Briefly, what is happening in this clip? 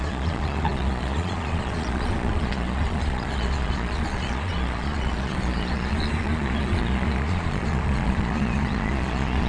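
Eurasian coot chicks peeping.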